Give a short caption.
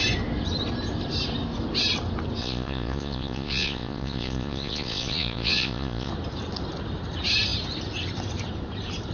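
Eurasian tree sparrows chirping faintly.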